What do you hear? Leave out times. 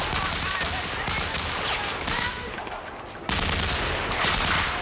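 Heavy battle gunfire: dense rifle and automatic-weapon fire going on in long loud stretches, broken by a few brief pauses.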